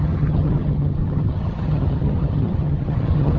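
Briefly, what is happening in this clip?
Wind rumbling on the microphone of a camera moving downhill with a skier, over the hiss of skis sliding on packed snow.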